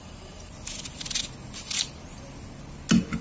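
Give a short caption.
Knife cutting through a raw onion held in the hand, a run of short crisp cuts, with slices dropping into a metal bowl.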